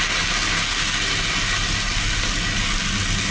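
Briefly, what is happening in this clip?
Beaten egg mixture sizzling as it is poured into a hot frying pan of sautéed mushrooms and spinach.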